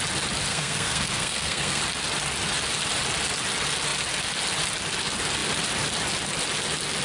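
Rain falling steadily, an even, unbroken hiss of a downpour.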